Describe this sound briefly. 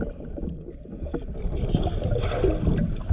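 Muffled rush and gurgle of water moving around an action camera held underwater, broken by frequent sharp clicks and knocks as the diver swims and handles the speargun.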